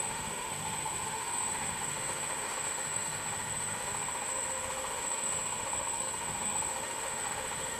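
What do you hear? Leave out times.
Boutelje Honey Auger's motor running steadily as it grinds crystallised honey: a constant mechanical hum with a steady high whine over it.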